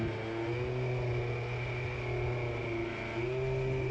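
Small motorcycle engine running steadily while riding, its pitch shifting slightly with the throttle and rising a little about three seconds in.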